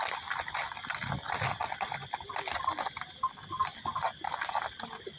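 Irregular small wet clicks and crackles of live fish shifting and flapping against each other and a plastic basket, over a steady high drone.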